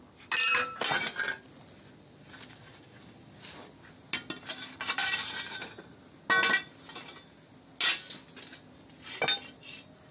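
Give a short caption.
A dozen or so sharp metal clanks as steel bars and scrap iron are handled.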